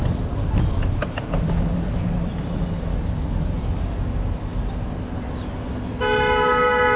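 A vehicle horn sounds once, a single blast of about a second and a half, over a steady low rumble of street traffic and wind.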